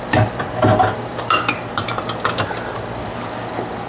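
Click-type torque wrench being worked on a small engine's connecting rod bolts: a few sharp metallic clicks, the loudest about one and a half seconds in, then a quick run of light ratchet ticks. The wrench clicks when the bolt reaches its set torque of 100 inch-pounds.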